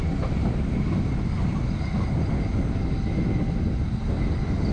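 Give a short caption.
Berner Oberland Bahn train running along the track, heard from on board.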